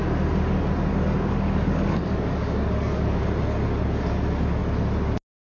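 Diesel van's engine and road noise heard from inside the cabin while driving, a steady low drone whose low tone shifts about two seconds in. The sound cuts out abruptly to silence near the end.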